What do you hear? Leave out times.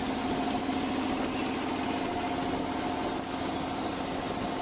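Small wooden motorboat's engine running with a steady drone over a constant hiss.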